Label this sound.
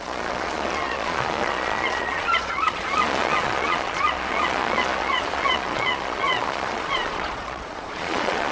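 gull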